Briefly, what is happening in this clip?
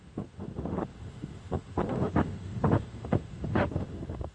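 Strong, gusty wind buffeting the microphone.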